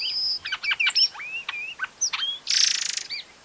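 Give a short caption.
Boyerito (epaulet oriole, Icterus cayanensis) singing: a varied run of quick whistled notes, slurs and chirps in phrases, broken by a few harsh raspy notes.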